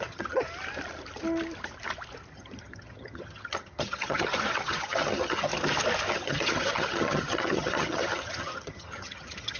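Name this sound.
water splashing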